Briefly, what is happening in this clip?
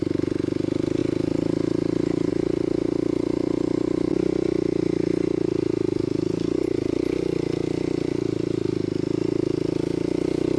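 Kawasaki KLX250SF supermoto's single-cylinder four-stroke engine running at a steady cruising throttle on a gravel trail, heard from on the bike.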